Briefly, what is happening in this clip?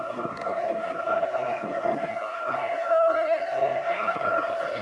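Federal Signal 2T22 dual-tone outdoor warning siren wailing on the attack signal.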